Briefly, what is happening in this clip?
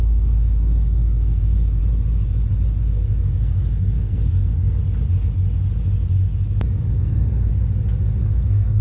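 2010 Camaro SS's 6.2-litre V8 running at low speed as the car is manoeuvred at walking pace.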